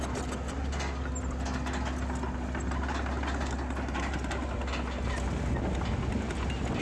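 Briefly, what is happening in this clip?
Heavy diesel earthmoving machinery, bulldozer and dump truck engines, running steadily under load, with a faint repeating high reversing beep heard now and then.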